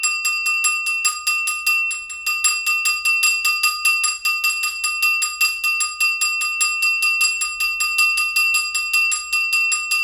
Sound effects > Other
Glass applause 14
applause, cling, clinging, FR-AV2, glass, individual, indoor, NT5, person, Rode, single, solo-crowd, stemware, Tascam, wine-glass, XY